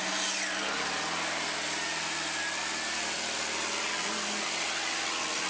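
Engine of a roll-caged Land Rover off-road competition vehicle running steadily, stuck in deep mud.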